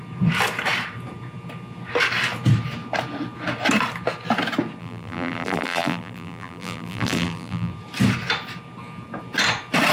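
Handling noise from air tools being set into a foamcore drawer sorter: a red air tool and its hose are shifted and placed, giving irregular knocks, clunks and rustles every second or two.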